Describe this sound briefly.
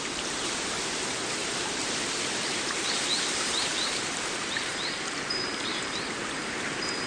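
Forest stream running and trickling over rocks in a steady rush.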